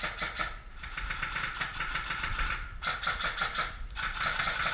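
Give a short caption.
Airsoft electric rifles firing in repeated full-auto bursts.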